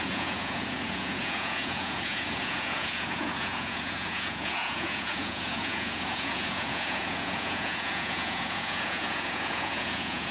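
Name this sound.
fire hose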